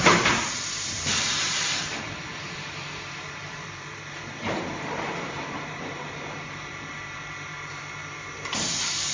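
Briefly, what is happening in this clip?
Blister vacuum thermoforming machine running a forming cycle. A steady machine hum runs throughout, and loud rushes of hissing air come in three stretches.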